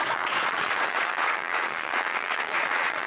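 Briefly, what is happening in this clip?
Audience applause that breaks out all at once and holds steady, many hands clapping together.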